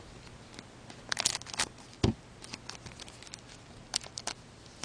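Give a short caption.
Foil wrapper of a 2011-12 Panini Certified hockey card pack crinkling and tearing as it is opened, and cards sliding against each other, in several short scratchy bursts.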